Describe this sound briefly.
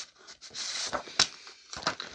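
A plastic DVD box set and its paper or card parts being handled: scattered clicks and rustling.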